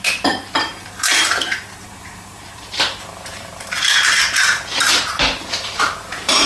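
A kitchen knife tapping an egg shell in a few sharp clicks to crack it over a glass mixing bowl. Later come clinks and clatter of a utensil against the glass bowl, loudest near the end.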